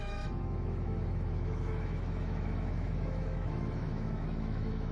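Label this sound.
truck horn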